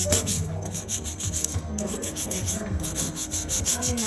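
Hand nail file scraping back and forth across a long acrylic nail in quick, even strokes, about four to five a second.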